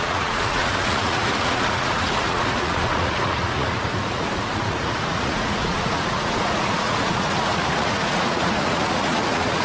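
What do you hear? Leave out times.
Rocky mountain stream rushing over boulders and small cascades.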